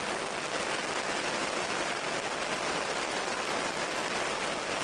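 Steady rain falling and pattering.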